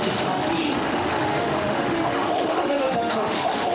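A voice over a public-address loudspeaker, with steady race-car engine noise underneath.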